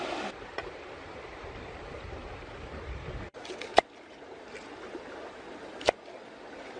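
Large knife cutting through bok choy stalks onto a wooden cutting board: two sharp knocks about two seconds apart, over the steady rush of a shallow stream.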